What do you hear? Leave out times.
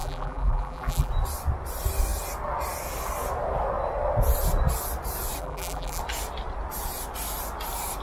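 Aerosol spray paint can hissing in short strokes that start and stop many times.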